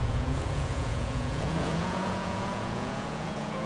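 Off-road 4x4 engine accelerating, its pitch climbing steadily through the second half.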